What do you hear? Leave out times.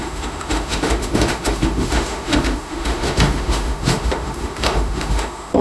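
Vegetables being chopped on a wooden cutting board: a run of quick, uneven knocks.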